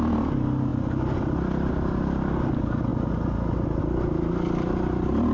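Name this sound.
dirt bike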